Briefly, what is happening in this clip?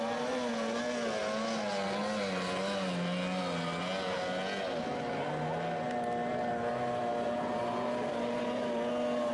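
Outboard motors of 30 hp racing tunnel boats running at high revs.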